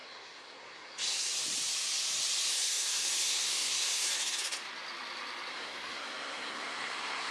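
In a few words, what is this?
train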